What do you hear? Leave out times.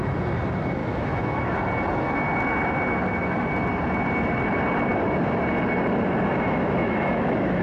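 A jet airliner's engines running loud and steady.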